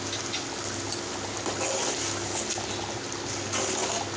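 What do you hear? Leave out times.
Thick paneer gravy bubbling at the boil in an aluminium pot.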